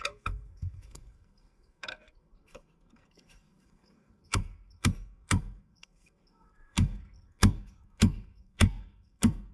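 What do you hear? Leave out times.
Hammer blows on screwdrivers wedged behind the outer plate of a Cat 247's ASV track undercarriage, driving them in to pry the stuck plate off.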